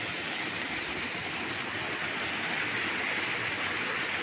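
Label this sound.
flowing water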